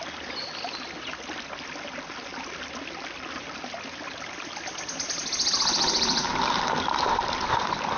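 Small woodland stream trickling steadily. About halfway through, a high rapid trill falls in pitch, and near the end a louder rustling noise with a few sharp knocks comes in.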